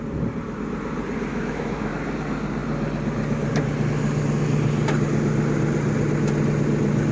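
Caterpillar 320D excavator's diesel engine running steadily, a constant hum that grows gradually louder, with a few faint ticks.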